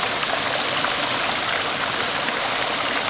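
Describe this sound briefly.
Hot spring water running steadily over travertine terraces, an even, unbroken rushing sound.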